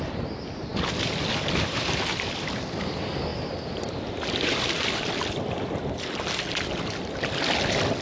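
Wind buffeting the microphone, with bursts of splashing as a hooked fish thrashes at the water's surface, several times and strongest near the end.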